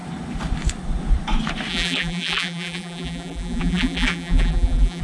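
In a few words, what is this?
house wrap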